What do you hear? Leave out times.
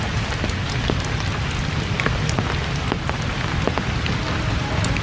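Steady rain falling on leaves and the forest floor, with many scattered sharp drips and taps.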